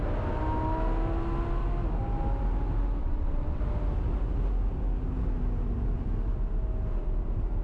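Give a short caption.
Audi R8's V10 engine through a valved exhaust, driven hard.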